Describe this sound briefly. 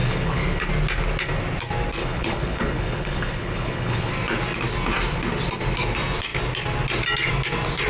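A spatula scraping and clicking against a stainless steel pan, irregularly throughout, as ground pork, diced potatoes and carrots are stirred, over a faint steady sizzle.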